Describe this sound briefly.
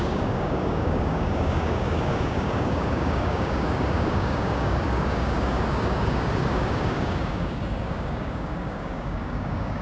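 Rainwater runoff flowing through a flooded street.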